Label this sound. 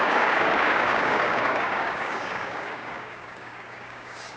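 applause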